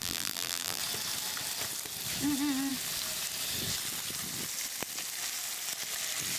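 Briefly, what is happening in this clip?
Whole masala-coated pomfret sizzling steadily as they shallow-fry in hot oil in a pan. A wooden spatula knocks and scrapes against the pan now and then as the fish are moved.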